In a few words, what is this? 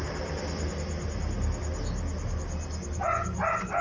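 chicken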